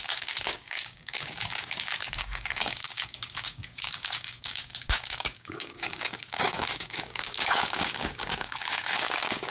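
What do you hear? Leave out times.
Plastic wrapper of a baseball card pack crinkling and tearing as it is opened by hand.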